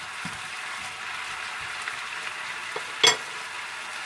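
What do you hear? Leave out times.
Sliced carrots and cauliflower sizzling steadily in a frying pan.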